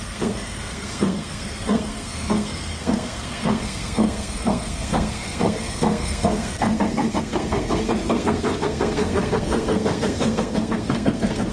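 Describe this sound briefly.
Small narrow-gauge steam locomotive pulling away with a train.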